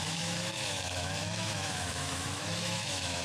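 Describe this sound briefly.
Fishing reel being cranked.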